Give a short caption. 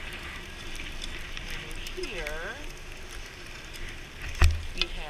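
Wind buffeting a body-worn camera's microphone in irregular low thumps over the steady hiss of skis sliding on snow, with faint voices now and then.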